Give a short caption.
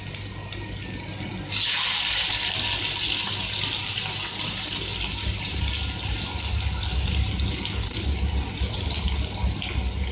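Chicken burger patties sizzling in hot oil in a nonstick grill pan.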